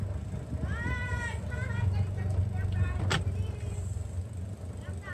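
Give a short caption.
Low wind rumble on the microphone from riding a bicycle, steady throughout.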